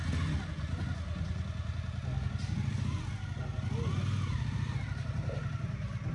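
Motorcycle engine running at a steady idle, a low pulsing rumble.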